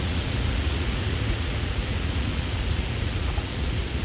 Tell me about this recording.
Une prairie où poussent librement les graminées sauvages, remplie de criquets et sauterelles, feuillages agités par le vent, dans les graves les bruits de la circulation dans la vallée.